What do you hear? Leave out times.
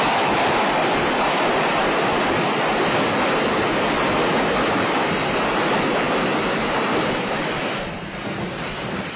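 Running sound of a JNR 80-series electric train's motor car, MoHa 80342, under way.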